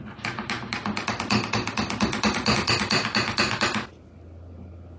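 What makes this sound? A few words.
spoon stirring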